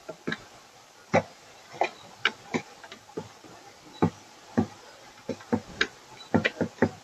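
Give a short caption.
Mourning dove's beak pecking seed off a hard tabletop feeder.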